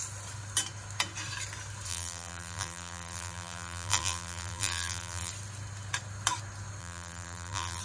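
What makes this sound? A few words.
pot stirring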